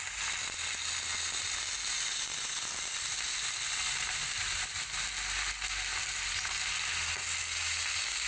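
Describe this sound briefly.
Thick bone-in beef steak searing in hot oil in a black skillet: a steady sizzle with frequent small crackles and pops.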